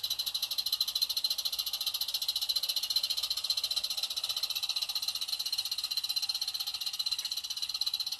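Roundhouse Bundy live steam garden locomotive, fitted with a Lady Anne slow-running valve, running slowly: its exhaust gives a rapid, even, hissing chuff that holds steady throughout.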